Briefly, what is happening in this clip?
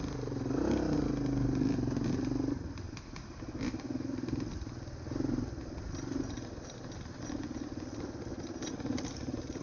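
Single-cylinder dirt bike engine pulling at low speed over rough trail.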